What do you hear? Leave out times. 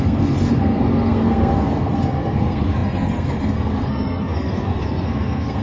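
Inside a 2011 NABI 40-foot transit bus under way.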